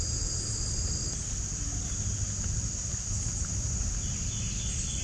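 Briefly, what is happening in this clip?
Steady high-pitched insect chorus over a low rumble.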